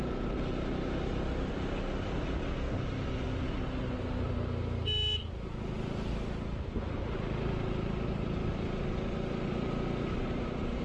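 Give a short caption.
Bajaj Pulsar NS200's single-cylinder engine running under way, its pitch drifting slowly up and down with the throttle.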